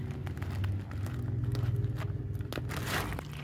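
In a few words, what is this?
plastic bag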